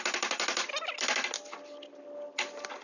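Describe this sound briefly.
Rapid runs of knocking on a seized tractor front wheel hub as it is hammered loose on its spindle with a rubber mallet.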